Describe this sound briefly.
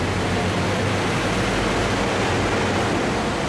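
Steady, loud rumble of a vehicle in motion.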